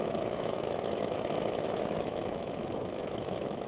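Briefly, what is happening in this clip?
The four DLE-20 single-cylinder two-stroke gasoline engines of a giant-scale B-24 model bomber running together on the test stand during an engine-sync check.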